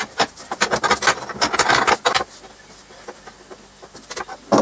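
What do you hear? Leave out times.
Light clinks, taps and scrapes of aluminium support blocks and steel guide rods being handled and set on an aluminium base plate.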